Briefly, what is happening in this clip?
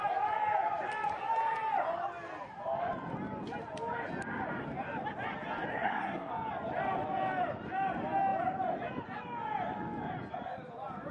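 Several people shouting and calling out at once on a rugby field, the voices overlapping and rising and falling throughout.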